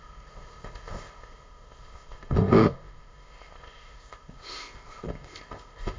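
A person moving a desk chair and sitting down: one loud rustling scrape a little under three seconds in, then a few light knocks.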